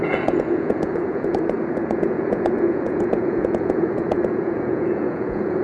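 A steady low rumble, like a running machine, with scattered sharp clicks over it. Near the end a high pitched cry rises quickly and then falls away.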